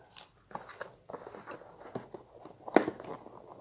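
Cardboard model-kit box being handled and opened: irregular small scrapes, crackles and light taps, with a sharper click about three seconds in.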